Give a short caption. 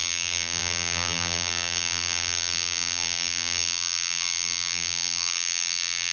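Loaded coal hopper cars of a long freight train rolling past: a steady rumble and clatter of steel wheels on rail, with a high-pitched wheel squeal held over it.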